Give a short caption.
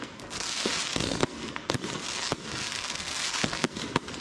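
Professional fireworks display firing: launches and shell bursts in quick, unbroken succession, bang after bang.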